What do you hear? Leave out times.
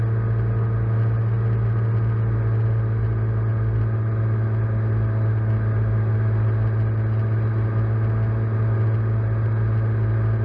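Drone's electric motors and propellers humming steadily at one pitch, a strong low drone with fainter higher overtones, as picked up by the camera on board.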